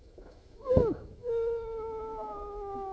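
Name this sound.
man yelling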